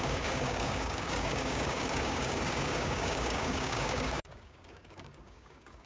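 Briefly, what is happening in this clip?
Rain on a Jeep Wrangler, heard from inside the cabin.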